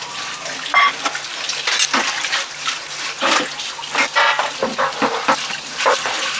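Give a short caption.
Kitchen tap running into a stainless steel sink while dishes are washed under it, with frequent short clinks and knocks of a metal bowl and board against the sink.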